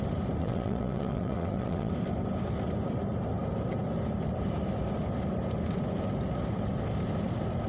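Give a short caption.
Steady road and engine noise inside a moving car's cabin.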